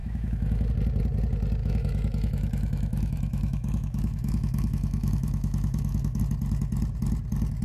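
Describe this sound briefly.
Harley-Davidson Road Glide Special's Milwaukee-Eight 114 V-twin running through a newly fitted Sharkroad aftermarket exhaust, idling steadily.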